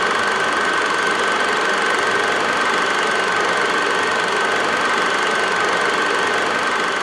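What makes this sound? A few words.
film projector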